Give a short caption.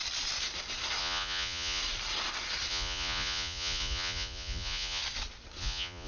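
Dry sand-and-cement block crumbling in bare hands: a gritty crunching and rustle of loose sand, dotted with small irregular cracks.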